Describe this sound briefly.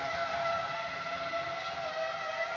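Red Bull RB6 Formula One car's Renault V8 engine running at high revs as the car spins donuts.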